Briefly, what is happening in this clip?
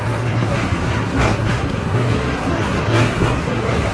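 Tram running, heard from inside the passenger car.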